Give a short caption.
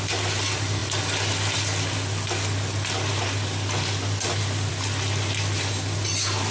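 A spatula scraping and clacking against a metal wok (kadai) as Malabar spinach curry with fried fish heads is stirred, the food sizzling quietly underneath.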